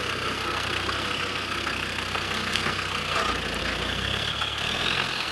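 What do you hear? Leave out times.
4x4 engines crawling over a rocky off-road step.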